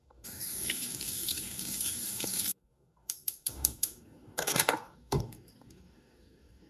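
Kitchen tap running for about two seconds, then cut off abruptly. After it come several sharp clicks and knocks.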